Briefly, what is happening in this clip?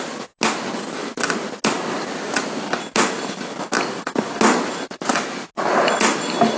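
Aari hook needle punching through fabric stretched taut on an embroidery frame while small chain stitches are worked.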